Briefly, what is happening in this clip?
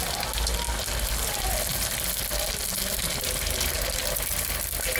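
Egg rolls deep-frying in a pot of hot oil.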